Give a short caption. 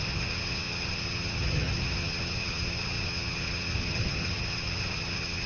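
Steady electrical hum with several high, thin whining tones, and now and then a faint short rub of a marker drawing lines on a whiteboard.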